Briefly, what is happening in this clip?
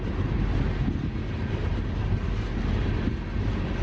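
Railroad tank cars of a long freight train rolling past at a grade crossing, a steady heavy rumble with the click of wheels over the rail joints.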